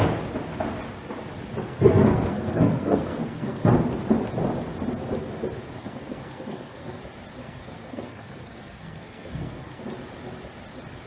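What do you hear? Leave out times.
Thunderstorm.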